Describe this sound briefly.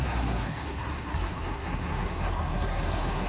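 Iveco side-loader garbage truck's diesel engine running as the truck manoeuvres.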